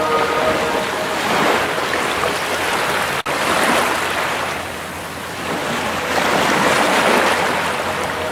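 Ocean surf: waves breaking and washing up the beach, the rushing swelling and ebbing every couple of seconds. The sound cuts out for an instant about three seconds in.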